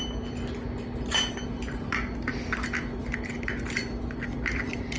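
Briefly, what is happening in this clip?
Light metal clinks and rattles from handling a ceiling fan light kit's metal switch housing cap and its wiring.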